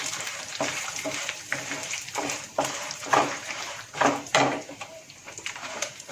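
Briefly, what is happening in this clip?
Wooden spatula stirring and scraping peanuts, dals and dried red chillies in hot oil in a non-stick kadai, in quick irregular strokes over a light sizzle of frying.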